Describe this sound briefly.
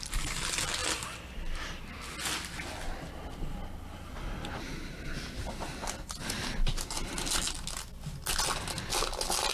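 Foil trading-card pack wrappers of 2019-20 Panini Prizm basketball retail packs crinkling and tearing as a pack is ripped open, faint and irregular.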